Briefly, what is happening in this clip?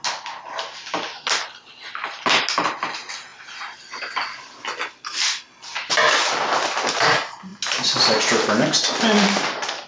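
Scissors snipping through thin plastic sheeting in a run of short clicks.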